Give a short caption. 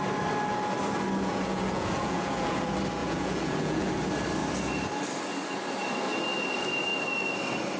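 Train at a station platform, running with a low rumble under several steady, slightly wavering high-pitched squeals from its wheels.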